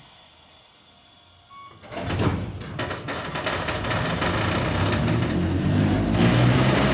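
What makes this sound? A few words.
train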